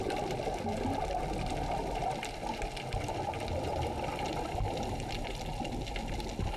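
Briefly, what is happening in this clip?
Underwater water noise picked up by an action camera in its waterproof housing.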